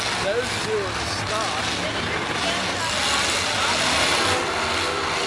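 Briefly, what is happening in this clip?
Demolition derby cars' engines running in the arena, a steady low rumble.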